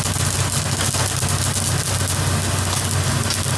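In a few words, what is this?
grilling food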